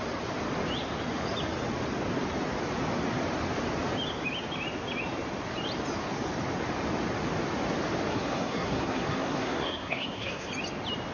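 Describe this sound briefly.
Steady rush of water falling over rocks.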